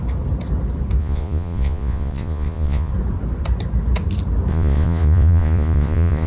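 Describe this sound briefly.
Small scissors snipping through a printed photo, a run of short, faint, irregular snips as it is cut freehand into an uneven shape.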